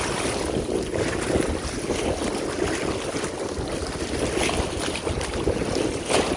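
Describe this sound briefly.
Small waves washing and splashing against shoreline rocks, with a few sharper splashes, over wind rumbling on the microphone.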